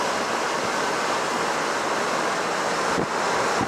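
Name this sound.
wind noise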